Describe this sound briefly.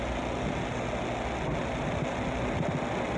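Steady low hum of room noise.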